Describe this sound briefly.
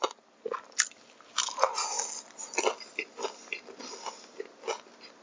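Close-miked eating of crispy Kyochon Honey Combo fried chicken: repeated crunching bites and chewing, with some longer, louder crunches.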